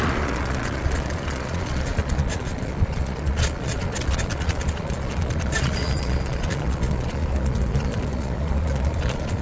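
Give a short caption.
Steady low rumble of wind on the microphone and bicycle tyres rolling, with scattered light clicks and rattles.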